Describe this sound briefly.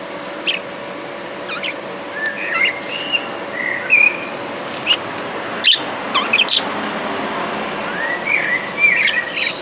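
Budgerigars chirping and chattering in short bursts of quick rising and falling notes.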